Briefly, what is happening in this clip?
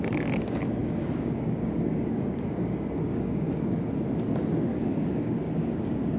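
A steady motor hum with a noisy wash over it, broken by a few brief knocks or splashes.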